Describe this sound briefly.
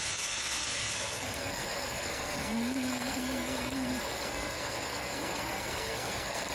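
Thin-sliced fajita steak sizzling in a hot nonstick frying pan, stirred with a wooden spoon that knocks against the pan a few times.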